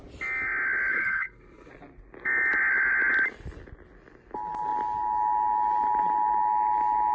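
Emergency Alert System tones from a portable radio's speaker: two one-second warbling data bursts of the SAME header, then, about four seconds in, the steady two-tone attention signal that announces an alert message.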